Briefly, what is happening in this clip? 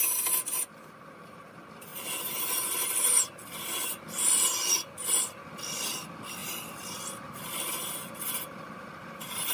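A hand-held turning tool scraping and cutting into a large timber trunk spinning on a big wood lathe: a rasping scrape that breaks off and resumes many times as the tool is eased off and set back. A steady hum runs underneath.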